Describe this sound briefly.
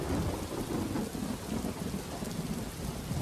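Steady rain falling, with two low rolls of thunder.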